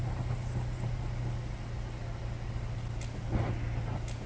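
Pickup engine idling steadily. In the second half, about once a second, a sharp click comes with a short hissing spurt as brake fluid is forced out of a dog-bitten rubber brake hose at each press of the pedal.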